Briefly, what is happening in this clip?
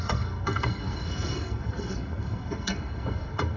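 Handling of a replacement HID headlight bulb being pushed into its socket in the headlight housing: a few sharp plastic clicks and ticks at irregular intervals over a faint low background.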